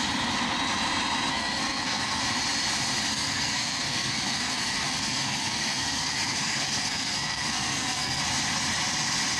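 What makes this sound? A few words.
model turbine engine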